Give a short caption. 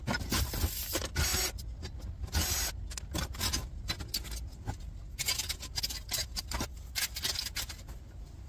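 Sheet-metal chassis panels of a dismantled CD burner tower being handled and pulled apart.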